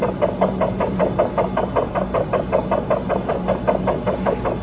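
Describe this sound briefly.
Anesthesia pulse monitor, most likely a Doppler blood-flow probe, sounding the anesthetized hamster's very fast heartbeat.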